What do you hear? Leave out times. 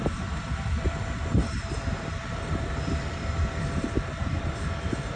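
Motor of a small wooden abra boat running steadily with a low rumble, heard from aboard as it cruises along a canal.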